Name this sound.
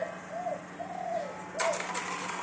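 cordless drill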